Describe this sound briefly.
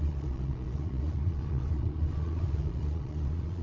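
Steady low rumble in a parked car's cabin.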